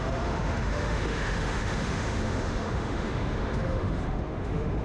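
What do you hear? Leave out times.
City street traffic noise.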